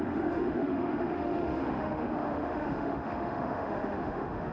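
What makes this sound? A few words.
streetcar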